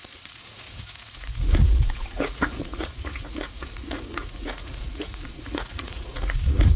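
Daechang (beef large intestine) sizzling on a small grill plate, its fat crackling and spitting in quick, irregular pops over a steady hiss. The crackles thicken about one and a half seconds in. Two low puffs of breath, someone blowing to cool a hot piece, come about two seconds in and again near the end.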